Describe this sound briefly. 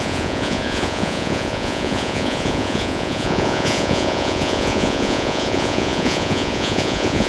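Freight tank wagons rolling past close by.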